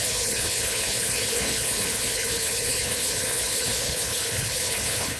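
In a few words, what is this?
hiss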